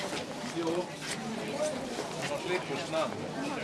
Gammlia, Umeå, Winter Fayre
Soundwalk through the stalls at the winter fayre, horse-drawn cart with bells, children, people greeting, brushing winter clothing. Temperature -11 degrees